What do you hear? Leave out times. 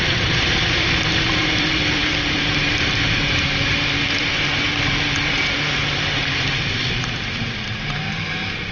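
1993 Polaris Indy 340 snowmobile's two-stroke engine under way.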